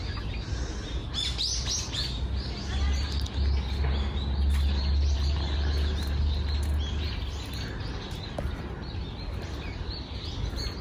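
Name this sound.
bird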